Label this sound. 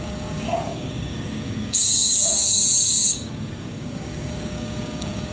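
inverter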